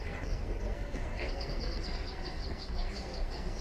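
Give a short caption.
A small songbird singing.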